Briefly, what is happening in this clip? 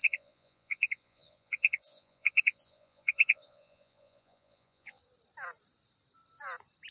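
Female common quail calls: three series of about six short, evenly spaced high notes, with scattered downward-sliding calls between them. A steady, pulsing high insect trill runs underneath.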